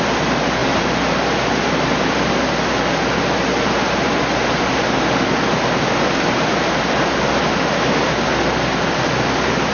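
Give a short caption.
Steady rushing noise of water sprays and running machinery on a fish processing line.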